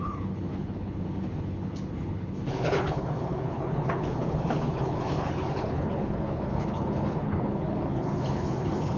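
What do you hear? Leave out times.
Cruise boat's engine running steadily under a rush of water along the hull.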